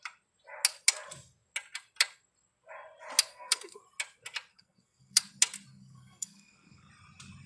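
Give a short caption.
Ratchet and torque wrench clicking on the cylinder head bolts of a Toyota Corolla engine as they are tightened down.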